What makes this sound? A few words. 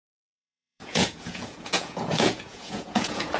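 cardboard box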